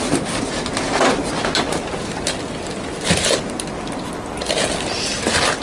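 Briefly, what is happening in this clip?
Brake discs being handled and set down.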